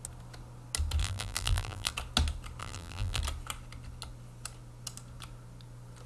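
Computer keyboard typing: a quick run of keystrokes starting about a second in, then a few scattered single key clicks.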